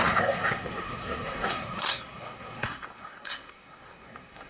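Four rifle shots from AR-15-style rifles, unevenly spaced over about three and a half seconds, the last one fainter: slow-fire shots from the line of shooters.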